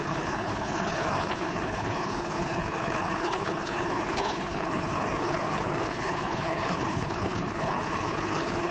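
Deutz-Fahr tractor's diesel engine running steadily under load as it powers a rear-mounted backhoe digging soil.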